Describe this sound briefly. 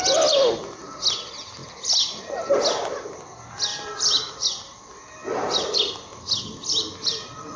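Birds chirping in a rapid, steady stream of short, high chirps.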